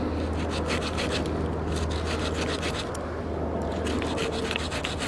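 Small folding wood-saw blade of a Swiss Champ pocket knife sawing through a green branch, in quick back-and-forth strokes with a short pause about three seconds in. A steady low hum runs underneath.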